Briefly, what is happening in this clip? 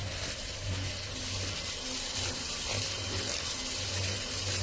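Electric hand mixer running steadily, its twin beaters whipping butter and powdered sugar in a stainless steel bowl. This is the creaming stage: the butter is turning from yellow to white as it becomes fluffy.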